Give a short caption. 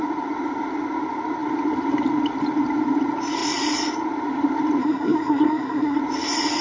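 Underwater sound picked up by a submerged camera: a steady low drone.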